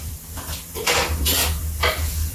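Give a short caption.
Knife scraping and tapping chopped onions off a wooden cutting board into a frying pan: a string of separate scrapes and knocks.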